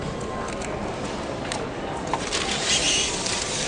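Food-court ambience: a steady wash of room noise with indistinct background chatter and a few light clicks, and a brief hissing rustle about two and a half seconds in.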